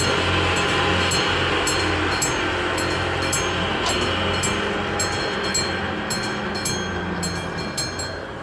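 Classic level-crossing warning bell striking steadily, about twice a second, while the barrier arms lower. It stops about eight and a half seconds in, once the barriers are down. A low rumble runs underneath.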